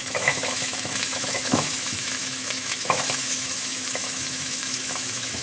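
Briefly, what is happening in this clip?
Palm oil crackling and sizzling in a hot nonstick pot, with a spoon stirring and clicking against the pot.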